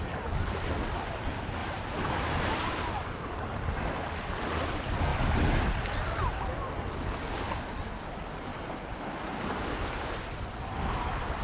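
Small waves washing onto a sandy shore, swelling every few seconds, with wind rumbling on the microphone and faint distant voices of people on the beach.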